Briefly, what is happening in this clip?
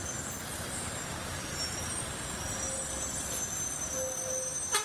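Heavy truck's diesel engine running slowly, with passing cars and road noise.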